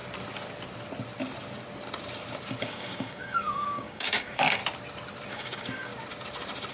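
Soft wet rubbing and small clicks of a makeup brush worked over a ridged, finger-worn brush-cleaning pad, with a faint short squeak about two and a half seconds in. A little past the middle come two sharp knocks about half a second apart.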